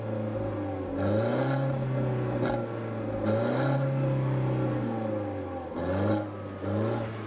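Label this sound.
car exhaust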